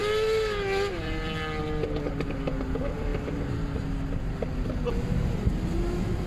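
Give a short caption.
Suzuki GSX-R1000 inline-four with a full Akrapovic exhaust accelerating hard.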